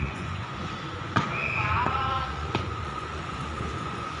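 Motorised pesticide sprayer running steadily: a low engine hum with a thin high whine from the pump. A sharp click comes about one and a half seconds in, with a few brief chirps just after it.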